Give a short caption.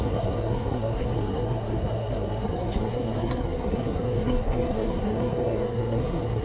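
A MAN NL313F CNG city bus heard from inside the cabin, with its E2876 natural-gas engine and ZF Ecolife automatic gearbox running.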